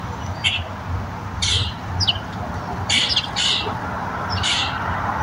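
Small songbirds chirping faintly in the background: six or seven short, high chirps at irregular intervals, some sliding in pitch.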